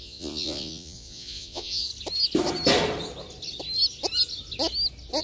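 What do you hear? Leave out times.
Yard birds calling: short low calls at irregular intervals.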